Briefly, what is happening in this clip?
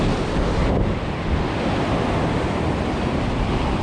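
Heavy sea swell breaking and washing over a rocky reef, a continuous loud surf rush, with wind buffeting the microphone.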